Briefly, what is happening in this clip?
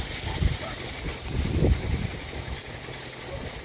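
Wind buffeting the phone's microphone: an uneven low rumble that swells and dips in gusts, with faint voices now and then.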